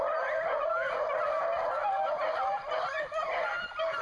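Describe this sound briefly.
A pack of beagles baying on a rabbit's track.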